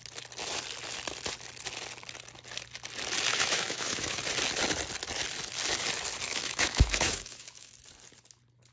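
Packaging crinkling and rustling as items are handled and unwrapped, with one dull thump about seven seconds in; the rustling stops shortly after.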